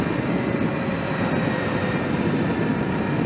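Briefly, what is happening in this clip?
Sur Ron electric dirt bike riding at speed: wind rushes over the microphone, and the electric motor's thin whine slowly falls in pitch.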